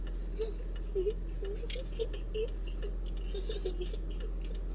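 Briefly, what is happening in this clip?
Steady low hum of a car cabin, with short squeaky stifled giggles scattered throughout from the two people in the front seats.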